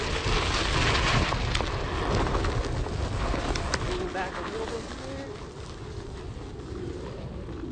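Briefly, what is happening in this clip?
Low rumble of a onewheel with a SuperFlux hub motor climbing a steep dirt hill under heavy load, its knobby tyre rolling over gravel and dry grass, with wind buffeting on a microphone close to the board.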